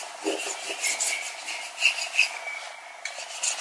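Bristle paintbrush dragging thick acrylic paint across paper: a series of faint, scratchy strokes at irregular intervals.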